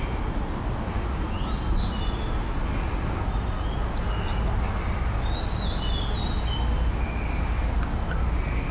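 Outdoor ambience: a steady high-pitched insect drone, with a few short bird chirps scattered through it, over a constant low rumble.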